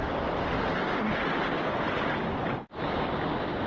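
Heavy surf breaking on a beach, with wind buffeting the microphone. The sound drops out for an instant about three seconds in.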